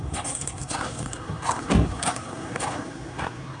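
Footsteps crunching on gravel as a person walks around a parked car, with one louder, deeper thump about two seconds in.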